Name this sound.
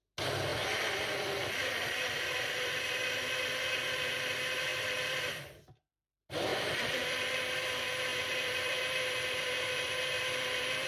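blender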